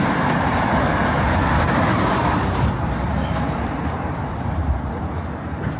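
A car driving past on the street, its tyre and engine rush swelling and then fading away about two and a half seconds in.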